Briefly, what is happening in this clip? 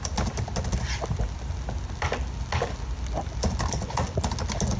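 Typing on a computer keyboard: irregular key clicks with pauses between runs of keystrokes, as numbers are entered.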